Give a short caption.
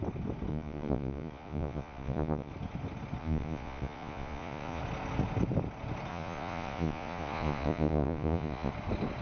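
Caterpillar 3176 inline-six diesel engine of a Peterbilt 357 roll-off truck running, with an uneven, rough-edged rumble and frequent short peaks.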